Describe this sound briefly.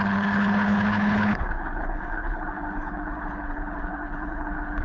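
Jawa Pionýr moped's 50 cc two-stroke single-cylinder engine running under way, heard from the rider's position. The note climbs slightly.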